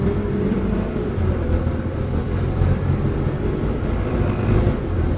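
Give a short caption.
Bus engine and drivetrain heard from inside the passenger saloon while moving at speed, a steady low rumble with road noise.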